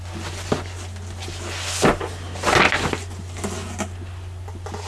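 Old hockey magazines handled on a desk: a sharp tap about two seconds in and a short paper rustle just after, with a few lighter clicks, over a faint steady low hum.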